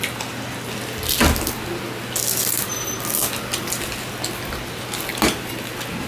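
Eating by hand from a stainless steel plate: fingers mixing rice and fish, with a few sharp clicks and a short crackly patch, over a faint steady hum.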